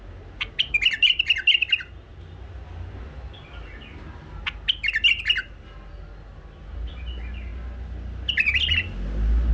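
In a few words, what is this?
bulbul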